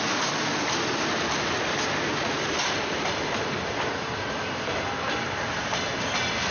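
Double-deck passenger coaches of an arriving train rolling past with a steady rumble, wheels clicking irregularly over rail joints.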